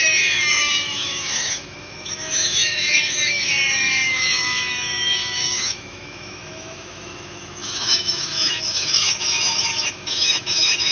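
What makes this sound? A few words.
rotary tool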